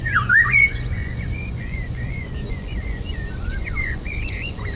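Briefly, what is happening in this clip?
Songbirds singing.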